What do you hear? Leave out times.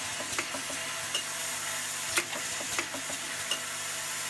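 Eye drop bottle filling and capping machine running.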